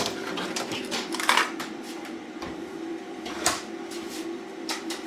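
A few scattered light clicks and knocks from a circuit board and meter probe leads being handled on a workbench, over a steady low background hum.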